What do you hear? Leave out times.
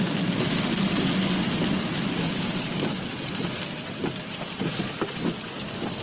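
Car heard from inside the cabin, driving on wet pavement in the rain: a steady engine hum under a hiss of tyres and rain.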